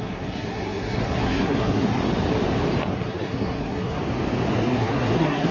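Sea surf breaking and washing up the beach, heard as a steady low rumble with wind buffeting the microphone.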